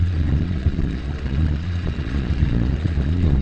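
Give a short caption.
Wind buffeting the microphone of a camera on a moving cargo bike, a steady low rumble that never lets up. A steady low hum runs underneath.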